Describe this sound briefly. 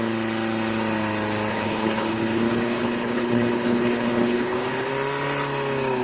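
Portable fire pump engine running steadily at high revs while it pumps water through the attack hoses.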